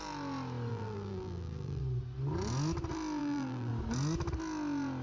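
Lexus RC350's 3.5-litre V6 idling and revved three times through a Greddy axle-back exhaust with the stock mid-pipe. Each rev climbs quickly and falls back to idle: at the start, about two seconds in, and just under four seconds in.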